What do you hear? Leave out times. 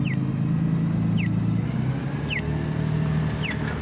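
Accessible pedestrian crossing signal chirping during the walk phase.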